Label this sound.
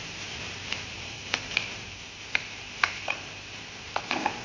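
wooden spoon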